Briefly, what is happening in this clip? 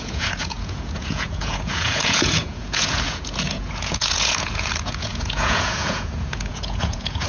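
Staffordshire bull terrier chewing and mouthing a plush duck toy.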